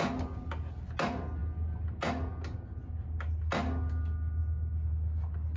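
Piezo spark striker on a gas RV range clicking five times, a second or two apart, while the oven gas knob is held down to light the oven pilot. A steady low hum runs underneath.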